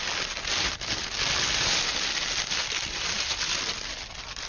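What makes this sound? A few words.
plastic bag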